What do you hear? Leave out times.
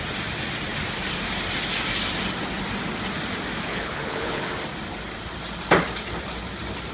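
Belanger Freestyler rollover car wash running over a car, its spinning brushes scrubbing the body under water spray: a steady rushing noise.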